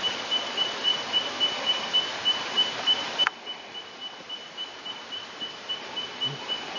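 Bell miners (bellbirds) calling: a steady string of high, clear, single 'tink' notes, about three a second. The notes drop suddenly in level a little under three and a half seconds in and carry on more faintly.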